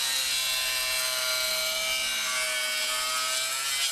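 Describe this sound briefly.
Angle grinder with a cutting disc cutting through aluminium.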